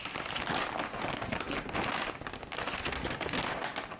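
Paper instruction leaflet being unfolded from its accordion folds, the sheets crinkling and rustling with irregular sharp crackles.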